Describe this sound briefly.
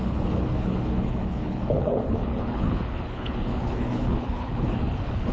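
Wind on the microphone over the steady, even drone of an engine, with several low tones held throughout.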